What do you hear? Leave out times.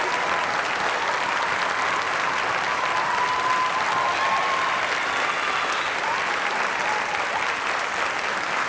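Audience applauding steadily.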